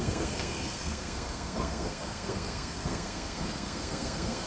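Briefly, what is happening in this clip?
Steam train running slowly through a station, heard from a carriage window: a steady rumble and rattle.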